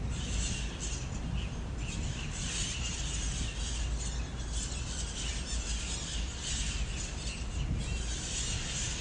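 Parrots squawking and chattering as a flock, a dense, continuous high-pitched clamour that thins briefly a few times, over a steady low rumble.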